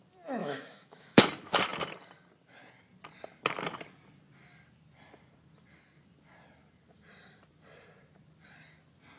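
A loaded barbell with rubber bumper plates is dropped from overhead after a man's falling groan, crashing onto the mat and knocking again as it bounces and settles. This is followed by heavy, even panting, about one and a half breaths a second, as he catches his breath between clean and jerk reps.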